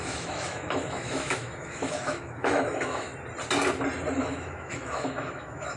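Wooden spatula knocking and scraping against a non-stick frying pan as okra in thick masala is stirred: irregular taps, the loudest about three and a half seconds in.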